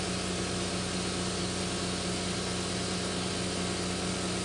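A steady machine drone with a constant low hum and an even hiss, unchanging throughout.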